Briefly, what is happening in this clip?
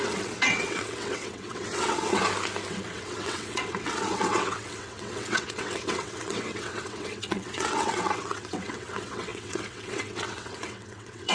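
A spoon stirring and scraping minced beef and potatoes frying with yogurt in a metal pot, with a soft sizzle: the bhuna stage of cooking aloo qeema.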